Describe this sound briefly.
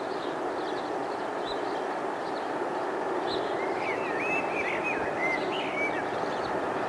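Outdoor ambience: a steady background hiss with small birds chirping now and then.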